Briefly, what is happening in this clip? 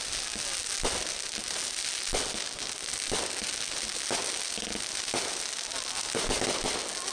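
Aerial fireworks bursting overhead.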